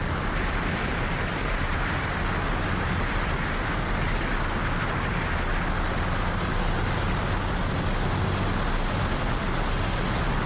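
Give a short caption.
Cessna 182's six-cylinder piston engine and propeller running steadily on final approach, with a rush of airflow over the strut-mounted camera.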